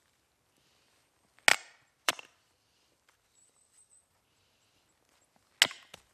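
Hultafors hatchet chopping small sticks of kindling on a wooden chopping block: two sharp chops about half a second apart around one and a half seconds in, and another near the end followed by a light knock.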